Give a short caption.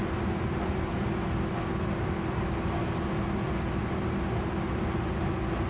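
Scania K280UB bus's nine-litre five-cylinder diesel engine running steadily at cruising speed, heard inside the passenger cabin along with steady road noise. The engine note holds one constant pitch, with no revving or gear changes.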